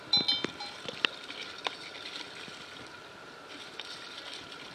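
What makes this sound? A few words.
rice pouring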